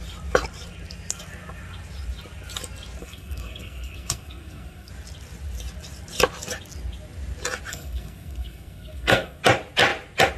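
Kitchen knife chopping raw chicken on a wooden cutting board. A few scattered light knocks come first, then a quick run of about five hard chops near the end as the thigh and leg are cut apart.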